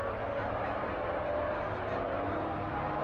Unnamed Road, Derby, UK - British Motorcycle Grand Prix 2004 ... moto grandprix ...
British Motorcycle Grand Prix 2004 ... Qualifying part two ... one point stereo to minidisk ...
23 July, 14:20